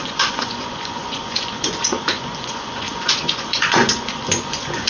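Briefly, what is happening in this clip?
Kittens eating from small ceramic saucers on a wooden floor: irregular clinks and taps as the saucers are nudged, with wet lapping and chewing.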